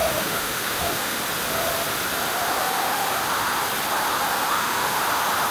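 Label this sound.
model jet engine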